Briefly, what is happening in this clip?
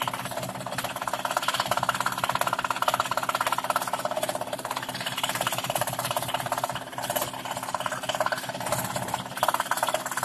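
Scroll saw running, its reciprocating blade cutting through plywood: a steady motor hum under the rasp of the cut, which swells and eases as the piece is fed.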